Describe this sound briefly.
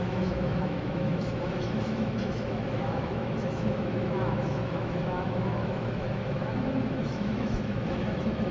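Busy railway station ambience: a steady wash of train and platform noise with indistinct voices, scattered clicks and a steady hum.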